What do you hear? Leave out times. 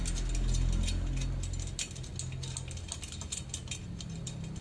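Light metallic clicking and jingling of motorcycle wheel spokes as the brass spoke nipples on a new chrome rim are turned by hand, with a faint low hum underneath.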